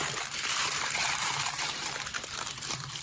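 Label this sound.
paper wrapping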